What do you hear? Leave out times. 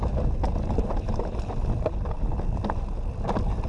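Canyon Nerve full-suspension mountain bike riding a rough, rocky trail: steady rumble of wind and tyre noise on the action-camera microphone, with frequent sharp rattles and clacks from the bike hitting rocks.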